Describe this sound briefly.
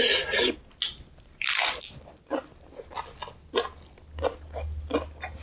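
Close-miked chewing and biting of crunchy food, a long run of short sharp crunches and wet mouth clicks, with a few louder crunches.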